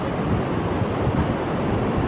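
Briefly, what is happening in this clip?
Wind buffeting the microphone: a steady rushing noise with uneven low gusts.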